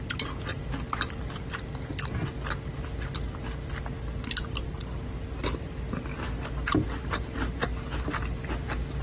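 Close-miked chewing of Fruity Pebbles cereal in milk: soft, scattered crunches, with one louder crunch about three-quarters of the way through. A faint steady hum lies underneath.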